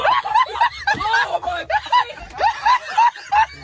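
People laughing hard inside a moving car, short bursts of high laughter one after another, over the car's low steady road hum.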